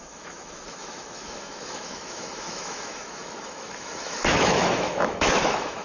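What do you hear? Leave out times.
Anar (ground fountain firework) hissing steadily as it sprays sparks, growing slowly louder.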